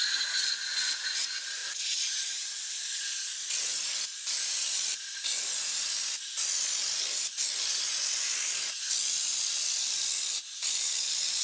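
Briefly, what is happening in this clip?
Compressed-air stone chip (schutz) gun spraying solvent-based stone chip onto a van's sill.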